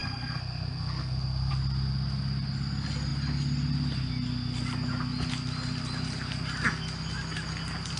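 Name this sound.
duck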